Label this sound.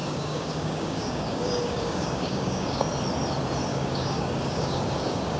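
birds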